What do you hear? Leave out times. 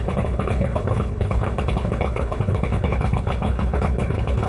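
1996 Mercury two-stroke outboard idling steadily with its cowling off; no clear miss is heard.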